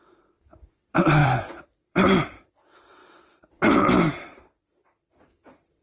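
A man clearing his throat three times, loud and short, with a breath between; he has a dry mouth.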